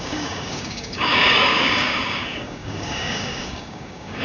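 A woman breathing, heard close up on a clip-on microphone: a long breath about a second in and another starting near the end, as she holds a strenuous yoga strength pose.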